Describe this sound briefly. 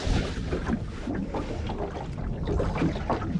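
Small waves slapping and lapping against the hull of an aluminium boat, with wind buffeting the microphone.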